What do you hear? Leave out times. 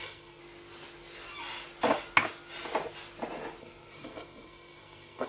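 Hard clear plastic storage containers being handled: two soft rubs.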